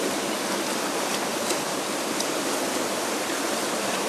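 Flowing river water rushing steadily along the rocks.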